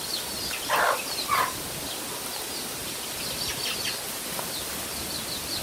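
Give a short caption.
Chickens clucking softly.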